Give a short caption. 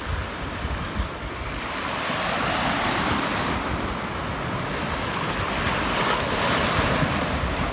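Small sea waves breaking and washing over a flat rock shelf.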